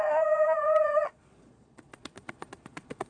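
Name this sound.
chest beating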